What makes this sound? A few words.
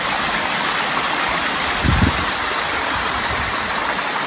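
rushing noise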